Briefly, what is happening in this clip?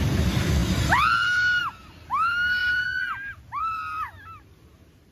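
Loud rushing water and low rumble of a river-rapids raft ride.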